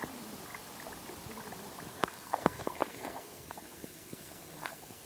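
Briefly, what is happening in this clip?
Hands groping through shallow muddy water, with small wet splashes and squelches that come in clusters over a steady outdoor hiss.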